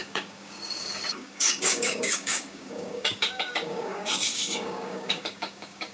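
A female cat in heat crying, a drawn-out wail in the second half. Before it come clicks and rustling as things are rummaged through.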